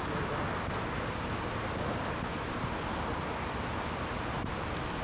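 Crickets chirping, an evenly pulsing high trill over a steady background hiss. A few short knocks cut through, the sharpest about four and a half seconds in.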